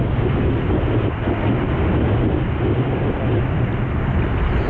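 Wind buffeting the microphone and whitewater rushing along a surfboard as it rides a wave, a loud, steady noise.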